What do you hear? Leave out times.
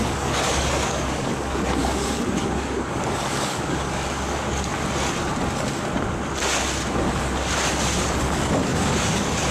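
Small boat under way on choppy sea.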